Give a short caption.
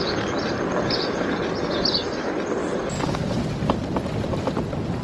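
Wind buffeting the microphone.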